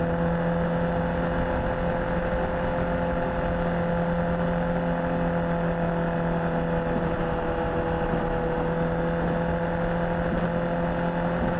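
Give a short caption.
Sport motorcycle cruising at constant revs, its engine note holding one steady pitch under a continuous rush of wind and road noise.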